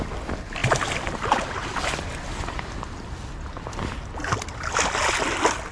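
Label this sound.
fish splashing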